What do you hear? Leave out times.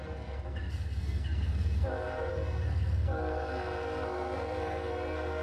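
Norfolk Southern freight locomotive's air horn sounding the grade-crossing signal: two long blasts, a short one and a final long blast, over a steady low train rumble.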